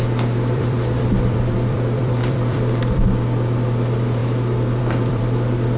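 Steady low room hum, with faint paper rustles and pen scratches as paper is handled and written on, and a soft thump about two and a half seconds in.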